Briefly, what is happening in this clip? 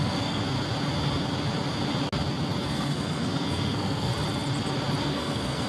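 Small electric motor running steadily, a whirring hum with a high whine, as from the toy fuel dispenser's pump.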